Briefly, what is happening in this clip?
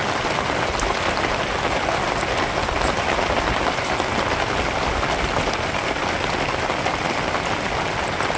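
Steady rain falling: a dense, even patter of many drops with no let-up.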